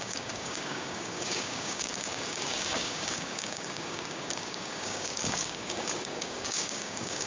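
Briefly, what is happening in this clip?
Maine Coon kitten scrabbling and pouncing on a fabric bedspread while playing with a teaser toy: faint, irregular scratches, rustles and light clicks.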